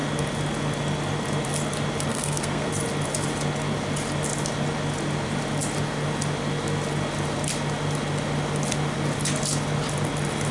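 Clear plastic candy-cane wrapper crinkling in short, irregular crackles as it is peeled off by hand, over a steady low hum.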